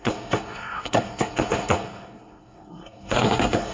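Fireworks going off: a string of sharp, irregular bangs in the first two seconds, then a rapid volley of cracks a little over three seconds in.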